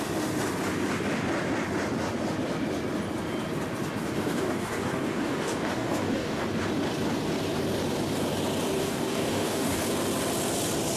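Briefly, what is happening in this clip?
Freight train of coal hopper cars rolling past close by: steady rumble of wheels and cars with a continuous clickety-clack over the rail joints.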